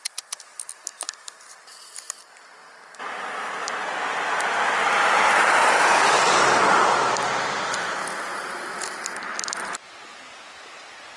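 A car passing by: tyre and engine noise that swells to a peak and then fades over several seconds. Before it, a quick run of sharp crackles from steps on dry forest litter.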